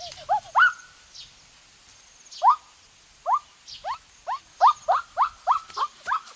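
An animal's call: short rising whoops repeated, sparse at first and coming faster, about three a second, toward the end.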